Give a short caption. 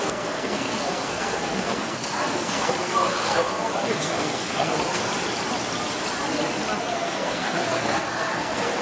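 Fish market crowd chatter: many voices talking over one another at a steady level, with water running and splashing in the seafood tanks.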